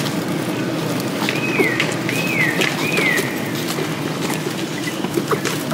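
Three short, high, falling calls in quick succession, typical of an infant long-tailed macaque, with faint rustling and small ticks around them.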